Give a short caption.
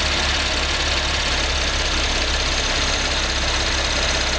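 2012 Cadillac SRX's 3.6-litre direct-injection V6 idling steadily while warming up after a cold start from standing overnight.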